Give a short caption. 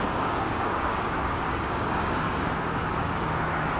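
Steady outdoor rumble of road traffic and wind.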